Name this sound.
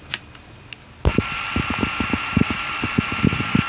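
page turning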